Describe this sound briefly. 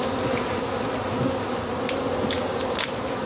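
Honeybees buzzing close around in a steady hum, with scattered light clicks and scrapes as the wax cappings are taken off a honeycomb frame.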